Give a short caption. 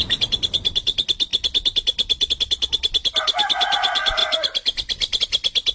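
Lovebird 'ngekek': one long, rough, high-pitched chattering trill of very rapid notes, unbroken throughout.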